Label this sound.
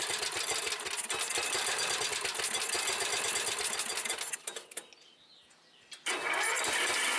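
engine starter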